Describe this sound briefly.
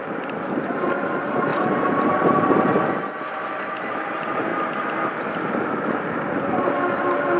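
Riding a Lectric XP electric folding bike down a paved road.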